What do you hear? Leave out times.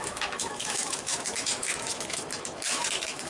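Plastic wrapping on a toy surprise egg crinkling and crackling as it is peeled and torn off by hand, a continuous rustle dotted with sharp snaps.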